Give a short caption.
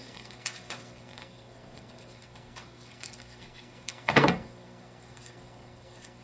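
Handling noises at a workbench: a light click, a few small ticks.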